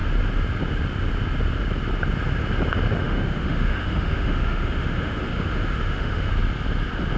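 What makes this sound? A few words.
airplane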